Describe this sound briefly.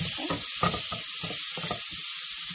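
Minced garlic and onion sizzling in hot oil in a nonstick pan.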